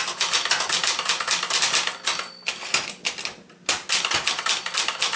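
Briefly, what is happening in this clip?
Typing on a 1967 Signature 440T manual portable typewriter, built by Brother: fast runs of keystrokes with the typebars striking the platen, broken by brief pauses a few times.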